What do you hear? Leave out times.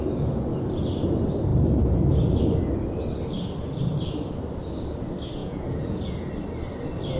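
Forest ambience of many small birds chirping and calling, short high notes following one another without a break.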